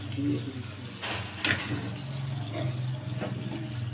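Water running from a tap, with a sharp knock at the start and a brief clatter about one and a half seconds in.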